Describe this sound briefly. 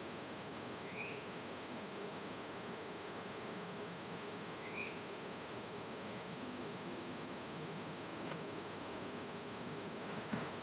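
Steady, high-pitched, unbroken chorus of singing insects in a summer meadow.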